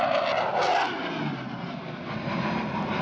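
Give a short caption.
Jet noise of a MiG-29 fighter's twin Klimov RD-33 turbofans during a display climb.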